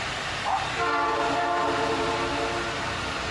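A train's multi-note chime sounds one long blast starting just over half a second in, after a brief rising note, and fades away, over a low steady rumble.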